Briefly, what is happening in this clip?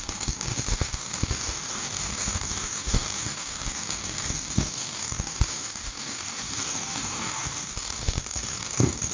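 Ground fountain firework spraying sparks: a loud, steady hiss with scattered crackling.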